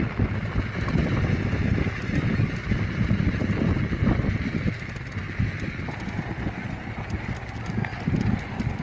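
Bicycle ridden over a rough, bumpy track, its tyres and frame giving a continuous irregular rattle and knocking, with wind rumbling on the action camera's microphone.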